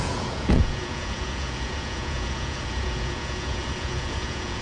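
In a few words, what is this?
car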